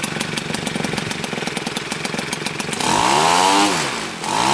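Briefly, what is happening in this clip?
Zenoah G62 62 cc two-stroke petrol engine driving a 23x8 propeller during its break-in run: running steadily.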